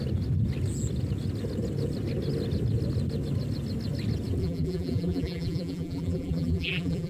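Outdoor field ambience around a ground nest: a steady low rumbling noise with a fast, even, high-pitched ticking, about six ticks a second, and one short high call about six and a half seconds in.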